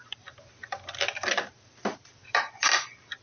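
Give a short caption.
Small plastic parts of a TrackMaster toy train truck clicking and clattering as they are handled and fitted together: scattered light clicks.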